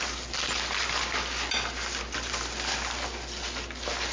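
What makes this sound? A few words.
paper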